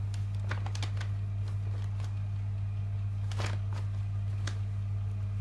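A steady low electrical hum throughout, with scattered crinkles and rustles of paper as a cat paws and rubs against a catnip-filled paper envelope; the loudest crackle comes a little before three and a half seconds in.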